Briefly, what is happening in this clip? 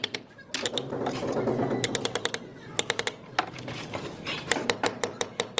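Claw hammer driving nails into wooden boards.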